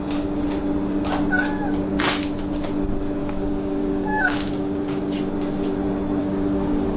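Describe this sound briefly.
Sphynx cat meowing three short times while begging for food, over a steady low hum, with a few sharp crackles in between.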